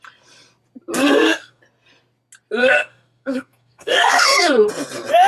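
A person coughing and clearing his throat in short bursts, then two loud drawn-out vocal cries with wavering pitch near the end: his reaction to a mouthful of extremely sour Warheads candies.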